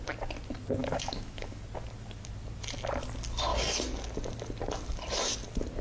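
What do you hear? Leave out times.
Close-miked biting and chewing of a soft pink dessert dusted in white powder: wet mouth clicks and smacks throughout.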